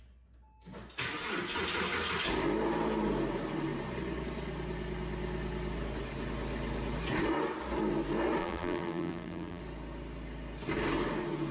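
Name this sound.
car engine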